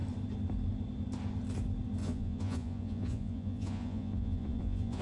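Kitchen knife working through a whole milkfish on a plastic cutting board: a series of sharp taps and scrapes, about two a second, as the fish is cut along its back. Under them runs a loud, steady low mechanical hum.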